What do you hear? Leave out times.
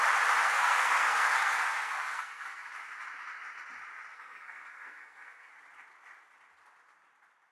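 Audience applauding.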